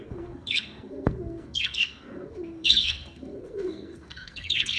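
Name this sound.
budgerigar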